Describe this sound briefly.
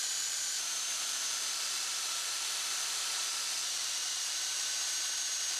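Angle grinder in a bench stand spinning a felt polishing wheel, a steady high-pitched whine, as a small metal part of a jeweler's saw is buffed against the wheel. The pitch dips slightly now and then as the part is pressed on.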